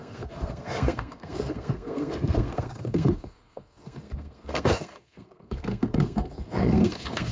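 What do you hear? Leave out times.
Cardboard box and moulded pulp-fibre packaging tray being slid out and handled, with irregular rustling, scraping and small clicks, and plastic-bagged parts shifting.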